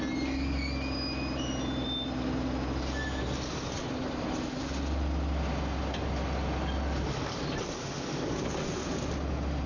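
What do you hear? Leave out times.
Mack MR front-loading garbage truck.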